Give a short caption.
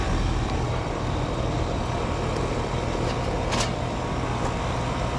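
Air-conditioning condensing unit running and cooling: a steady compressor hum under the rush of the condenser fan.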